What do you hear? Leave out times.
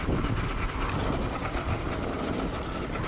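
Kawasaki KX250F single-cylinder four-stroke dirt bike engine running while riding along a rough dirt road, mixed with wind on the microphone.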